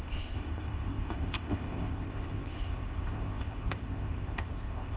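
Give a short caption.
Sharp plastic clicks and ticks, about half a dozen at uneven spacing, as a flathead screwdriver pries at the tabs of a plastic air intake duct, over a steady low rumble.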